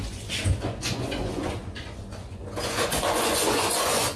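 Rustling and light clicking handling noise, growing louder and denser about three seconds in.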